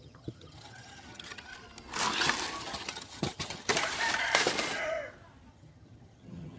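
A burst of dry rustling and crackling with several sharp snaps, starting about two seconds in and stopping after about three seconds.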